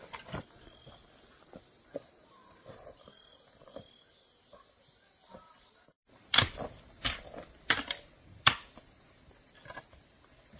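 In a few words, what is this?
tool strikes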